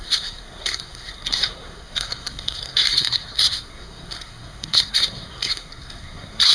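Dry pine cones being handled and pushed into place in a stainless-steel Honey Stove: irregular light crackles, scrapes and clicks, with a sharper click near the end.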